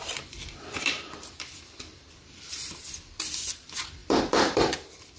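A trading card slid by hand into a rigid plastic top loader: soft plastic rustling and light scraping, then three sharp clicks in quick succession about four seconds in.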